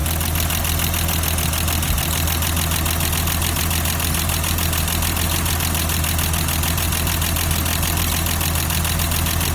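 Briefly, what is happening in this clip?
1989 BMW 325i's M20B25 inline-six engine idling steadily.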